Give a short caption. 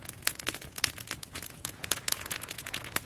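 Wood campfire crackling and popping steadily under a metal pot.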